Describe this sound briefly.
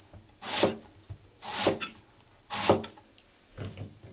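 Kitchen knife slicing through an eggplant onto a wooden cutting board.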